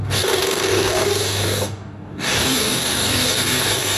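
Cordless drill driving a hole saw into a clamped stack of plywood sheets. It runs, stops for about half a second around two seconds in, then runs again.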